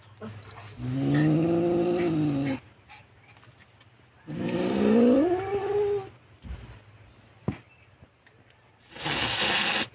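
Angry Siamese cat giving two long, drawn-out growling yowls, the first rising and falling, the second rising, then a sharp hiss near the end: an angry cat's warning.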